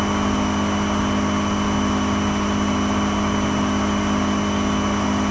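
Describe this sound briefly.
Steady background hum and whir with several fixed tones, unchanging and even in level.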